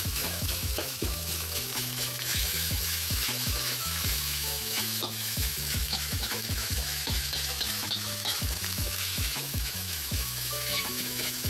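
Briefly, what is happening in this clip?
Food stir-fried in a hot wok: a steady sizzle with frequent clicks and scrapes of the spatula against the pan.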